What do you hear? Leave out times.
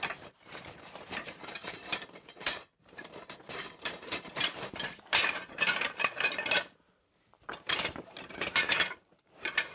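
Hands rummaging through a croquet bag: the gear inside knocks and clatters against itself and the bag rustles.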